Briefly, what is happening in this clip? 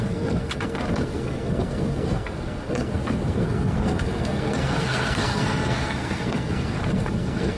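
Inside a vehicle: a steady low rumble with a steady hum, with scattered sharp taps of raindrops hitting the windshield.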